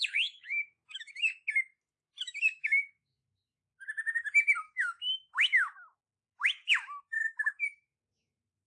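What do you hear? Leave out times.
White-rumped shama singing: a loud, varied run of short whistled phrases, quick chirps and sweeping notes, with brief pauses between phrases.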